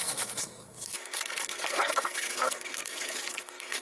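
Small flat file scraping back and forth across the end of a carbon fishing-rod section, roughening its surface so the epoxy will bond. The rasping strokes pause briefly about a second in, then go on as a run of quick, uneven scrapes.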